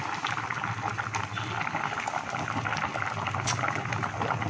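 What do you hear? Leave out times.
A large pot of broth at a full rolling boil, bubbling and crackling steadily.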